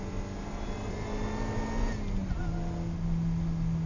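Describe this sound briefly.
Lotus Elise Cup 250's supercharged four-cylinder engine heard from inside the cabin on a track lap.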